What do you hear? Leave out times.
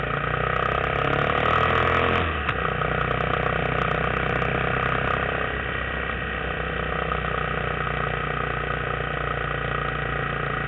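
Yamaha XT250 single-cylinder four-stroke engine running under way.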